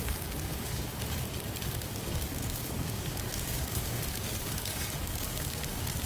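Open wood fire burning in a kettle grill under a rotisserie: a steady, quiet hiss with faint scattered crackles.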